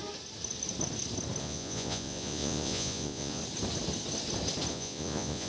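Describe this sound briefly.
Meter-gauge passenger train running, heard from a coach doorway: a steady rumble and rattle of the coaches on the track.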